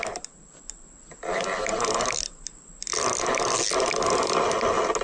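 Spinning reel being cranked to bring in a hooked fish: a steady mechanical whir from the gears with light ticks, cutting out briefly twice.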